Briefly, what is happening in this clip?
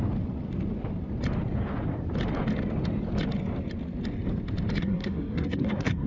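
Mountain bike rolling along a dirt road: a steady rumble from the knobby tyres on the packed dirt and gravel, with frequent sharp clicks and rattles as the bike jolts over bumps.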